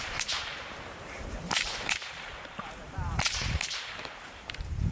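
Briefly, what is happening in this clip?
A whip being cracked again and again.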